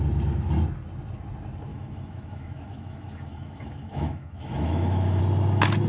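A car engine running at idle, a steady low rumble that gets louder again about five seconds in, with a sharp click near the end.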